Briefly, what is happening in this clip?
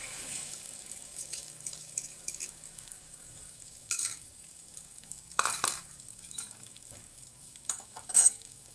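Beaten egg poured into a little hot oil in a nonstick frying pan.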